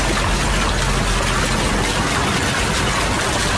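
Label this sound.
water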